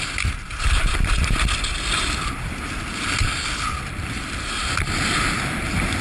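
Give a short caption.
Alpine skis scraping and carving on hard-packed snow at speed through giant slalom turns, the hiss swelling and fading with each turn, with scattered sharp clicks.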